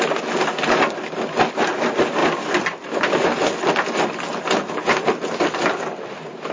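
Charcoal briquettes being poured from a paper bag into the steel firebox of a Pitmaker BBQ Vault smoker: a dense clatter of many small knocks and rattles that eases off near the end. New fuel is going onto a fire that was running low on charcoal.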